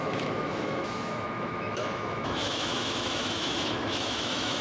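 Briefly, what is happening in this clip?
Mutoh wide-format roll printer printing a sticker sheet.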